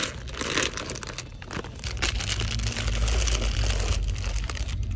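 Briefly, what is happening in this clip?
Plastic snack bags and cocoa drink-mix packets crinkling in bursts as they are picked up and handled.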